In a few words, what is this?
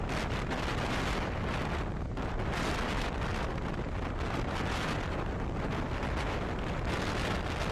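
wind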